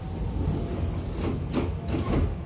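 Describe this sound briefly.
Hankyu commuter train's double sliding doors worked by compressed air: two bursts of air hiss, a few knocks and one heavy thud.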